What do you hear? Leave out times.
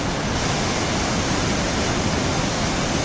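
Flood-swollen creek pouring through a narrow rock gorge as a waterfall of whitewater, running high after heavy rain: a loud, steady rushing that does not let up.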